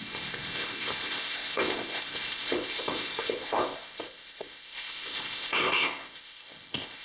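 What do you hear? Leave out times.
Fried rice mixture sizzling in a metal pot while a spoon stirs and scrapes it in.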